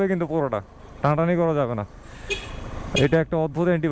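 Speech: a person talking in three short stretches, over low road noise from a motorcycle ride.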